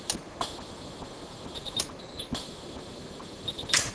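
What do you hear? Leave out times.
Orion pulse-arc dental welder firing short weld pulses onto a dental bridge: sharp snapping cracks, about ten in all, in three quick bunches.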